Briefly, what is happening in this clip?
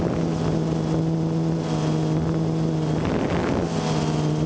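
Drone motors and propellers whirring at a steady pitch.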